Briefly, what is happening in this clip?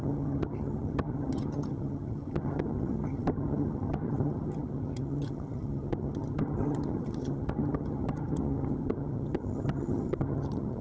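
Aerial firework shells bursting.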